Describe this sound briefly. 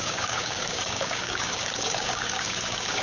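Water trickling and splashing steadily from a small rock-style garden fountain, over a faint low steady hum.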